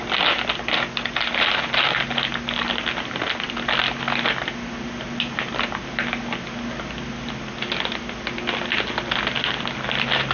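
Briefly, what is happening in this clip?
Clear plastic bags crinkling and crackling as they are handled, with the plastic model-kit parts on their sprues clicking and rattling inside.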